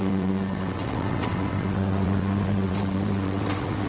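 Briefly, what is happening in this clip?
Husqvarna YTH22V46 lawn tractor's V-twin engine running steadily under load as its mower deck cuts through tall ferns and brush. Scattered sharp snaps and cracks of sticks hit by the blades.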